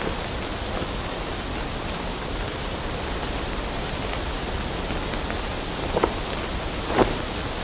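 Cricket chirping in a steady, even rhythm of short high-pitched pulses, about two a second, over faint outdoor dusk ambience, with two brief faint sounds about six and seven seconds in.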